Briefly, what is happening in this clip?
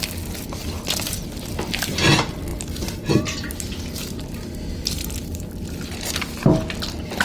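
Hands mixing wet bread dough in a plastic basin: a continuous run of soft squelches, rustles and sticky clicks.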